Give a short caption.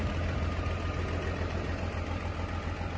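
Fiat F110 4x4 tractor's diesel engine running as the tractor is driven, the engine note swelling and easing several times with the throttle.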